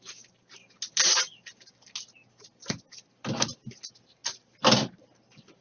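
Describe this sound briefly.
A stack of baseball trading cards being thumbed through by hand, each card slid and flicked off the pile: an uneven run of crisp card snaps and swishes, a few of them louder and longer.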